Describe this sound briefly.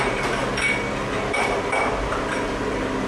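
A beer glass clinking and knocking against a metal tap and sink as beer is drawn straight from a brewery tank.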